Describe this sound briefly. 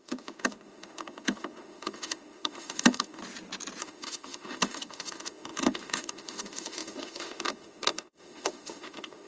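Hand-tool work on a wooden table leg's through-tenon: several loud stretches of cutting on wood that stop abruptly.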